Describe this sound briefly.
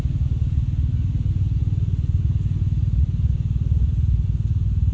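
A steady low rumble.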